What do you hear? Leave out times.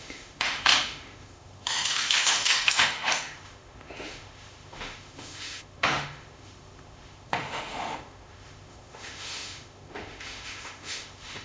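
Tableware being set down on a lacquered tray and table: several separate knocks and clatters of bowls and utensils.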